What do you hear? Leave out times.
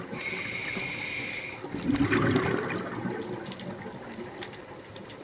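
Scuba diver breathing through a regulator underwater, three breaths: each a hissing inhale through the demand valve next to a rushing gurgle of exhaled bubbles.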